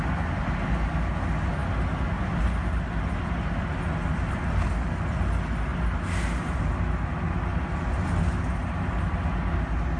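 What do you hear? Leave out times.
Cabin sound of a NABI 42-BRT transit bus cruising at freeway speed: a steady low drone from its Cummins Westport ISL G natural-gas engine and the road.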